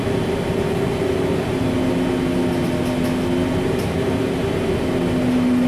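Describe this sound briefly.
Gillig low-floor city bus heard from inside the cabin, its engine running with a steady hum that wavers slightly in pitch.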